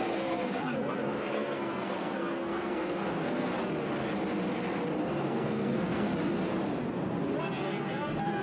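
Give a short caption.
Several 410 sprint cars' methanol-burning V8 engines running on a dirt oval, their pitch repeatedly rising and falling as they lap through the turns.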